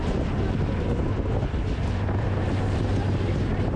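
Speedboat running fast over open sea: wind buffeting the microphone over the engine's steady low drone and water rushing and spraying off the hull.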